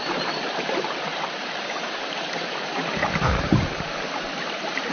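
Steady rush of flowing river water, with a few soft low knocks a little past the middle.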